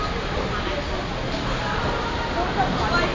花蓮市果菜市場, 吉安鄉 Hualien County - Vegetable and fruit wholesale market
Vegetable and fruit wholesale market, traffic sounds
Binaural recordings
Ji’an Township, Hualien County, Taiwan